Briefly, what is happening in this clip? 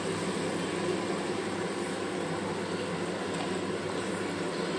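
Litti, stuffed wheat-dough balls, deep-frying in hot oil in a pan: a steady sizzling and bubbling.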